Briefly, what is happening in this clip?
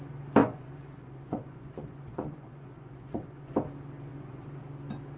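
Kitchen knife slicing peeled bottle gourd into strips on a plastic cutting board.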